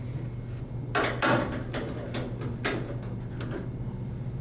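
A handful of faint, sharp clicks and taps spread over about two seconds, the loudest about one and a half seconds in, from a screwdriver and the control panel housing's mounting screws against the washer's plastic housing.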